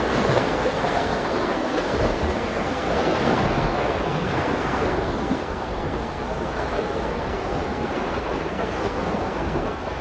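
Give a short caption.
Sea waves washing against the concrete tetrapods of a breakwater, with wind buffeting the microphone, steady throughout.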